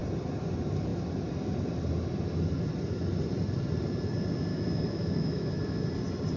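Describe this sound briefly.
Steady cabin noise of an airliner in flight, heard through the cabin.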